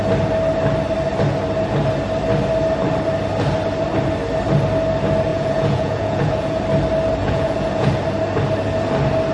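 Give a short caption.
A steady mechanical rumble with a constant mid-pitched hum over it, even in level throughout.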